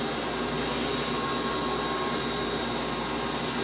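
Steady background hiss with a faint hum, room tone with no distinct event.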